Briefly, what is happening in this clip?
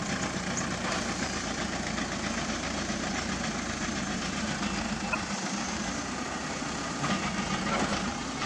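Diesel engine of heavy equipment running steadily, with a few faint knocks.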